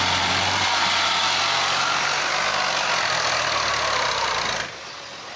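New Holland Fiat 480 tractor's three-cylinder diesel engine running loudly and steadily as it pulls a trolley loaded with soil. The level drops sharply about four and a half seconds in, leaving the engine quieter.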